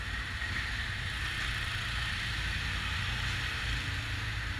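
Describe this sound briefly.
ATV engines running steadily as quads ride slowly over rough dirt and rock.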